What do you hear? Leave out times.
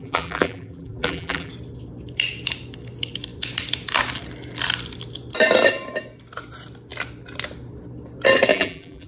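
Kitchen counter sounds: a glass jar and a stainless steel tumbler knocked and set down, with sharp clinks and taps.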